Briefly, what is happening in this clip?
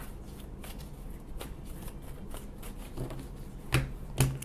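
A tarot deck shuffled by hand over a wooden table: a continuous run of soft card flicks and slides.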